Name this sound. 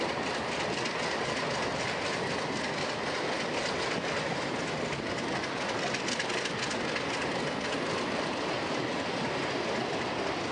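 train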